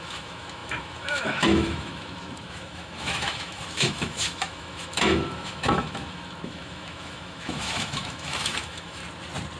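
Firewood splits being tossed into the steel firebox of a wood-burning furnace: several sharp knocks of wood on wood and metal, a second or more apart, the loudest about halfway through, with lighter clattering between.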